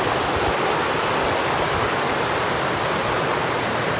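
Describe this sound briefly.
Shallow rocky river rushing steadily over stones and small riffles, an even unbroken rush of water.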